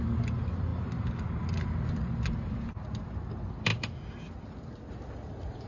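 Keys jingling on a keyring as a key goes into a door lock and is turned, with two sharp clicks of the lock about three and a half seconds in. A low steady rumble sits underneath and fades out about two and a half seconds in.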